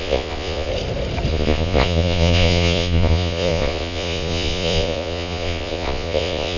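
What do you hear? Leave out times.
Mountain bike riding a snowy dirt singletrack, heard from a camera on the bike or rider: a steady low rumble of tyres and wind on the microphone.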